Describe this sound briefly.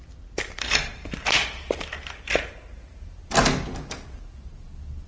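A key working the lock of a metal apartment door: a series of sharp clicks and knocks.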